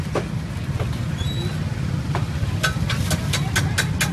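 Steady low rumble of street traffic. From a little before halfway, a run of quick light clicks comes at about four or five a second.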